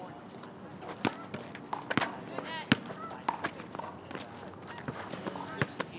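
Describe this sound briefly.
Basketball bouncing on an asphalt court, a string of sharp, irregularly spaced bounces, with faint players' voices in the background.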